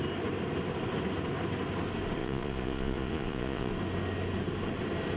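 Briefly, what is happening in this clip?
Rice combine harvester running steadily: a constant engine hum with an even wash of machinery noise over it.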